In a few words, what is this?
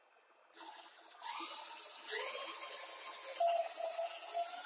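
drill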